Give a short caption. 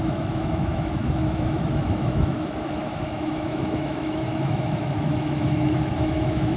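Claas Jaguar 960 forage harvester and John Deere tractor running steadily together while chopping maize, with a constant droning hum and rough wind noise on the microphone.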